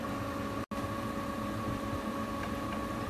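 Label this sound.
wok burner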